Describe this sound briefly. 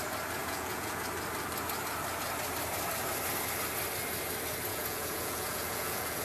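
Sonalika 30x18 multicrop paddy thresher running steadily under load, driven by a 13 HP power tiller's diesel engine: a constant loud mechanical drone with a low hum underneath.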